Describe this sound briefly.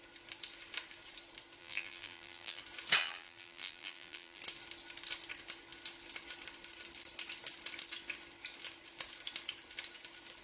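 Lamb shanks searing in hot oil in a stainless steel pot.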